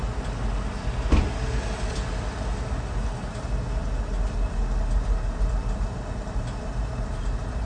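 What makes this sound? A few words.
car engine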